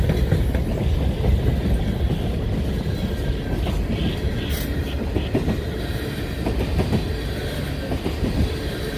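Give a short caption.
Cars of a long mixed manifest freight train rolling steadily past: a continuous rumble of steel wheels on rail with clickety-clack over the rail joints.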